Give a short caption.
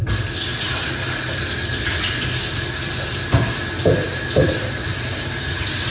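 Steady trickle of running liquid.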